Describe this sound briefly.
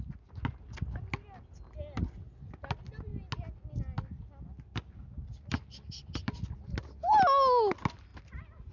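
Basketball dribbled on an asphalt court: a string of sharp bounces.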